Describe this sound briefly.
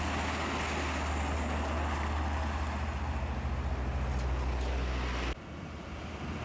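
Heavy diesel trucks, Hino cargo trucks among them, driving past close by on a highway: a loud, steady low engine rumble with tyre noise.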